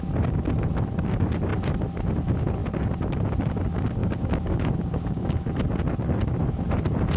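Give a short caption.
Wind buffeting the microphone hard over the steady drone of a motorboat running at speed, with water rushing in its wake.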